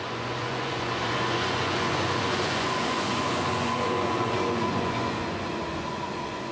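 A Class 66 diesel locomotive's two-stroke V12 engine drones as it passes. Loaded engineering wagons then roll by with a steady rumble, loudest about one and a half to four and a half seconds in, with a thin steady whine over it.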